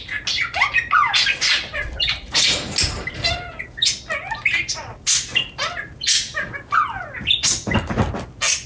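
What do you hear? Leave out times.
Budgerigar chattering excitedly: a fast, uneven run of high chirps, warbles, squawks and clicks in quick bursts with brief pauses.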